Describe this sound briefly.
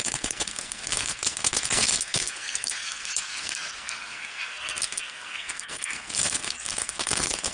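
Wooden boards being handled and pressed together and a one-handed bar clamp being tightened on them: an irregular string of sharp clicks, knocks and rattles.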